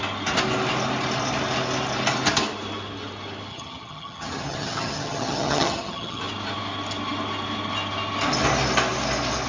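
Belt-driven cable-stripping machine running with a steady hum, with scattered sharp clicks as cable is fed through its rollers. The running sound drops away for a second or two about two and a half seconds in, then comes back.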